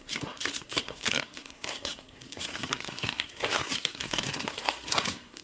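Hands pressing and kneading clear slime packed with plastic bendy drinking straws: a dense, continuous run of crunchy crackling and crinkling.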